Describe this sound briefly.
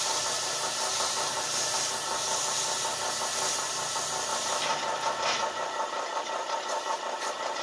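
Craftsman Model 103 four-speed wood lathe running steadily while a wooden spindle is worked by hand as it spins, adding a scraping hiss over the machine's hum.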